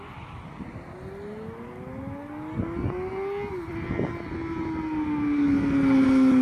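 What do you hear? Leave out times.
Suzuki GSR600 motorcycle's inline-four engine through an aftermarket Devil stainless-steel exhaust, approaching under acceleration.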